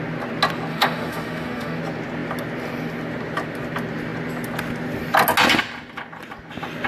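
Hand tools working a bolt on the starter bracket under the engine: a few sharp metal clicks, then a brief, loud metallic rattle about five seconds in, over a steady low hum.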